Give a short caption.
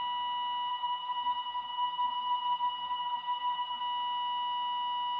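Steady test tone from a Healing 503E valve radio's speaker, the signal fed in for alignment: one unchanging pitch near 1 kHz with overtones.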